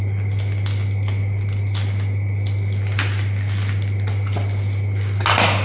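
Paper packaging being handled and unwrapped from an accessory: light crinkles and small clicks throughout, a sharper one about two and a half seconds in and a louder rustling knock near the end, over a steady low electrical hum.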